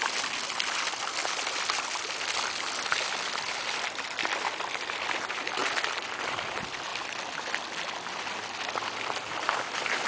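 Rain falling steadily: a dense, even patter of many small drops.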